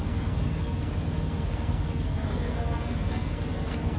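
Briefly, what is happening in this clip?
Wind buffeting the microphone outdoors over the steady hum of an idling truck engine.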